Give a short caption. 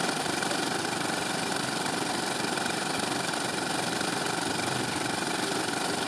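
Small belt-driven engine of a concrete mixer running steadily at an even speed.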